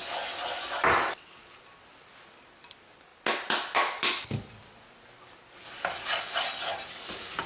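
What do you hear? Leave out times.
Ground and chopped hazelnuts poured from a bowl into a saucepan of hot butter-and-sugar caramel.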